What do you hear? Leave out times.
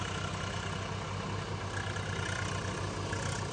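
Diesel engines of a JCB backhoe loader and a tractor running steadily.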